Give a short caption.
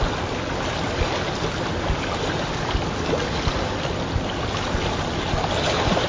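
Lake ambience: wind with moving, lapping water, a faint steady wash with small irregular splashes.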